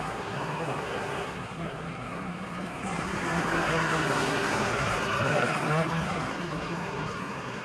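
A bus driving past: a steady engine hum with a rushing noise that swells as it approaches, is loudest midway and fades as it moves off.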